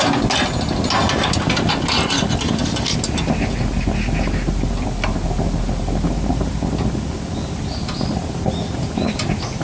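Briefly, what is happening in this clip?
Fire burning in a glass-fronted Cyrus wood stove, a steady low rumble with crackling. A compressed sawdust log has just been loaded.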